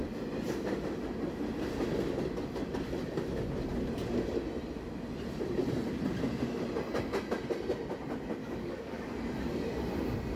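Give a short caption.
Freight train of hopper and tank cars rolling past close by at a steady speed: a loud, continuous rumble of steel wheels on rail, with clusters of sharp clicks and clacks from the wheels.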